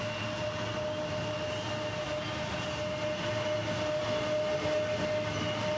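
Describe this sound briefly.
Freight train's loaded coal hopper cars rolling steadily round the tight Horseshoe Curve.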